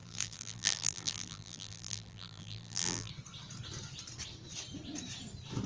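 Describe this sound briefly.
Hilsa fish being scraped and cut against a boti blade.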